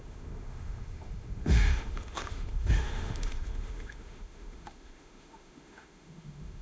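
Shallow lake water sloshing and splashing around a hand and a wels catfish as the fish is released, with two stronger splashes at about two and three seconds in, then quieter lapping as it swims away.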